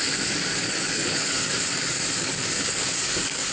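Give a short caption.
Ice fountains, small indoor pyrotechnic spark fountains, hissing steadily as they spray sparks. The hiss drifts slowly lower in pitch as they burn.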